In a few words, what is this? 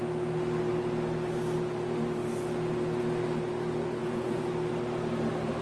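box fan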